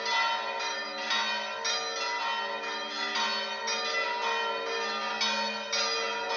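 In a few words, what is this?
church bells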